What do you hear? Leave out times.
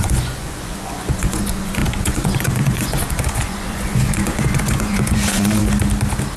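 Computer keyboard typing: irregular runs of keystroke clicks with short pauses between them.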